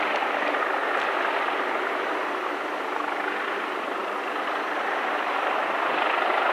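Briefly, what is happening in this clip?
Steady distant mechanical noise.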